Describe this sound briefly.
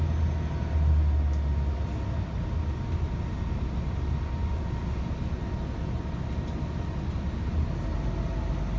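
Inside a 2001 Gillig Low Floor transit bus on the move: a steady low rumble of engine and road, with a faint steady high tone running under it.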